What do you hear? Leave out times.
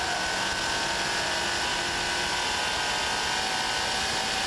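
In-car sound of the Leon Cupra 280's turbocharged four-cylinder engine running hard at steady high revs, with road and tyre noise.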